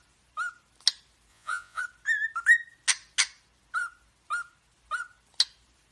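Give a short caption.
Parrot whistling a tune in short, clear notes, in quick phrases that rise and fall.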